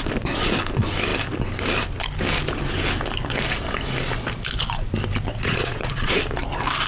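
Lux potato chips being chewed: a steady run of crisp, irregular crunches.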